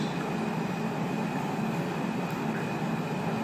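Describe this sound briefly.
Steady machinery hum with a faint high whine, broken by a few short clicks.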